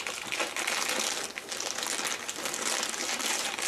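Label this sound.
plastic bag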